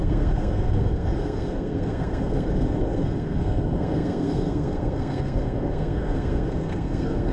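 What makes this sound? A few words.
wind noise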